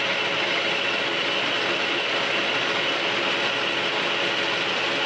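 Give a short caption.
Metal lathe running, an insert turning tool taking a finishing cut along a steel shaft cut from hydraulic cylinder rod.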